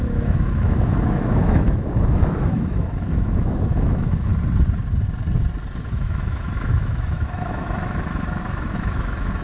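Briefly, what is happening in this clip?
Engine of an off-road vehicle running steadily.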